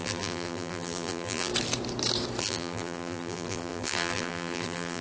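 Small clicks and rustles of hands lighting candles on a communion table, with a short scratchy hiss about two seconds in and one sharp click about four seconds in.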